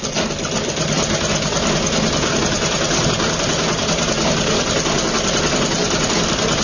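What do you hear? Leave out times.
Black vintage domestic sewing machine stitching a line along the edge of cotton fabric.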